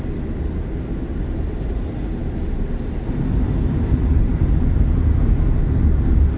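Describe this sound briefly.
Low, steady road rumble of a car being driven, heard from inside the cabin.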